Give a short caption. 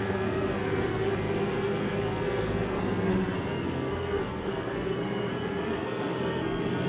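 JR KiHa 25 diesel railcar heard from inside the car.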